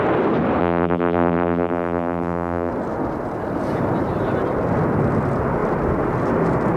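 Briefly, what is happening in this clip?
F-16 fighter jet making a low display pass with its afterburner lit.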